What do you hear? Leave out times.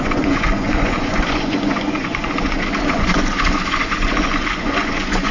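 Mountain bike rolling along a dirt trail: a continuous rattle and tyre noise, with scattered knocks as the bike bumps over the rough ground.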